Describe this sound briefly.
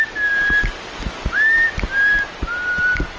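A person whistling a slow tune in short phrases that mostly fall in pitch, over the crunch and rustle of footsteps through dry grass and brush.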